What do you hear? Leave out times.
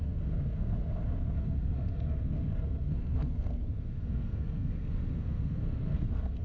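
Steady rumble of a vehicle driving along a road, engine and road noise heavy in the low end, with no break.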